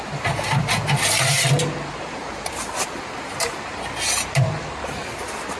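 Sheet-metal tent stove and its chimney pipe being handled and fitted: a string of light metal clanks and knocks, with a longer scrape about a second in. A steady hiss of running creek water sits underneath.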